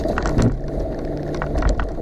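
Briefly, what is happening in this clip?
Off-road vehicle engine running under load while driving through deep puddles, with water splashing over the windshield and body. Frequent knocks and rattles throughout.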